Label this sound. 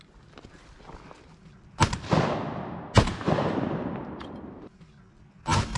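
shotgun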